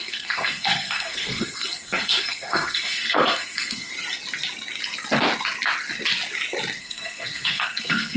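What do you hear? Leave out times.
Onion bhajis frying in hot oil in a frying pan: the oil sizzles with irregular crackles and pops.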